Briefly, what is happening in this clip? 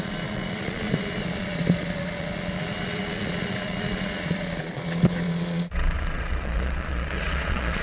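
Racing kart engine running at high revs, its pitch dropping several times as the kart slows for corners and rising again under acceleration.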